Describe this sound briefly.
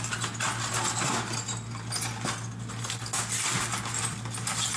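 Irregular light clicks and taps of things being handled in a kitchen.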